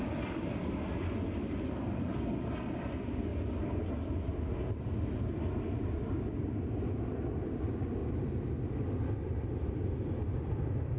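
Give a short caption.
Four Soloviev D-30KP turbofans of an Ilyushin Il-76MD at takeoff power as it lifts off and climbs past.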